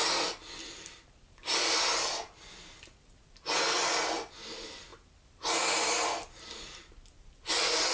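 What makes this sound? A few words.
breathing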